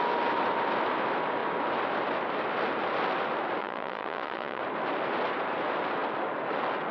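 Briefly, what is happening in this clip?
Model Spitfire's motor and propeller whining, with wind rushing over the onboard camera. The whine falls in pitch as the throttle comes back.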